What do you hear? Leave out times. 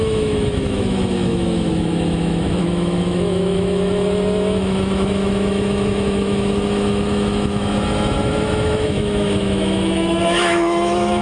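Kawasaki ZX-10R sportbike's inline-four engine at racing speed, heard from on board: its pitch climbs in quick steps through upshifts, falls away under braking and downshifts, and rises again, over a heavy rush of wind.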